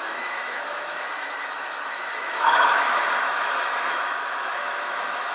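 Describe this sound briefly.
Steady background noise in a model-vehicle show hall.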